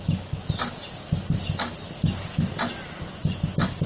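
Marker pen writing on a whiteboard: a quiet, irregular run of short taps and brief scratchy strokes, several a second, as each letter is written.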